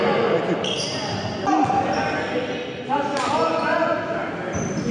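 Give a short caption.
Live sound of a basketball game in a gymnasium: the ball bouncing on the hardwood floor, sneakers squeaking and players' voices, all echoing in the hall.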